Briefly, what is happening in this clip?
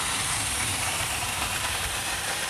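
00 gauge model trains running round a layout.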